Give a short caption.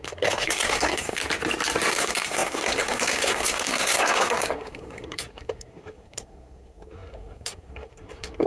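Crinkly plastic snack packaging being handled: the outer bag of a biscuit family pack and the small single-serving packets inside it, crackling and rustling.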